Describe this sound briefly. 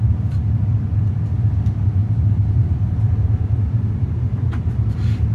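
Steady low hum, with a few faint clicks scattered through it.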